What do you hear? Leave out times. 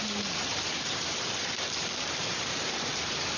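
Heavy rain falling steadily on a street and roof, a dense even hiss with a few sharp ticks scattered through it.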